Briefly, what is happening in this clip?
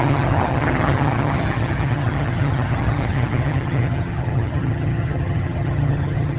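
Steady low rumble of car and freeway traffic noise.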